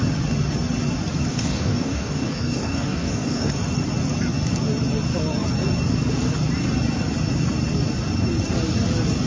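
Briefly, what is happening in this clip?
Steady outdoor background: a constant low rumble like a distant engine, with indistinct voices and a thin, steady high-pitched tone running under it.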